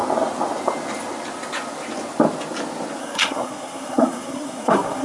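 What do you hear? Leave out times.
Distant fireworks salute shells bursting: a series of sharp booms at uneven intervals, each rolling out in echoes like thunder. A continuous rumble of further bursts and faint crackles runs between them.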